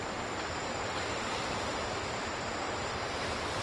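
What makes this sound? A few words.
forest ambience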